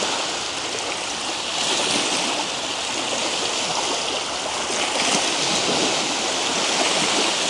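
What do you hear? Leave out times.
Small sea waves breaking and washing up a sandy shore.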